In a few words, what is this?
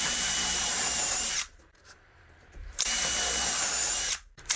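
drill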